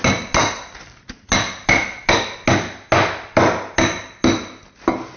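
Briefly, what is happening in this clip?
Ice cubes in a plastic bag under a paper towel being crushed by pounding with the bottom of a stainless steel mixing bowl.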